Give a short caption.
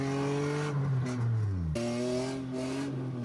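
Supercharged Nissan VG30 3.0-litre V6 revving up and down over and over.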